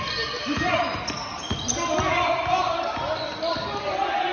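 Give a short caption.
A basketball being dribbled on a wooden sports-hall floor, its bounces landing as repeated thuds at an uneven pace. Players' voices call out over the top.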